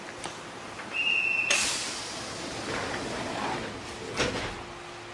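Kintetsu 8000-series train doors closing: a short high whistle, then a sudden hiss of air that fades over a couple of seconds, and a thud about four and a half seconds in as the doors shut.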